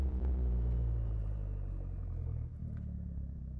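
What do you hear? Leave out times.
Fiat 500 Abarth's turbocharged 1.4-litre four-cylinder heard at the exhaust.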